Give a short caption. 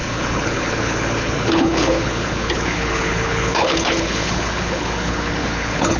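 John Deere 1025R compact tractor's diesel engine running under load as its 260 backhoe digs soil, with a hydraulic whine that shifts in pitch as the controls are worked.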